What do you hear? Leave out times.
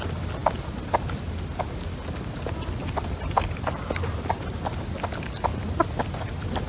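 Chickens clucking softly and faintly.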